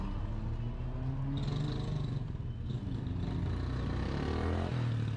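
Car engine running at low speed over tyre and road noise, its note rising and falling as the car drives along a street.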